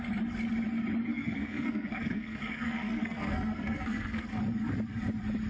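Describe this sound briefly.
Loud motorcycle engine running with a steady low drone under heavy road and wind noise while the crashed bike is down on its side.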